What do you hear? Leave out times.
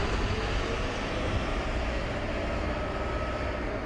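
City street traffic.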